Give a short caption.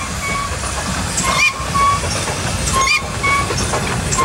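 A train running along the track.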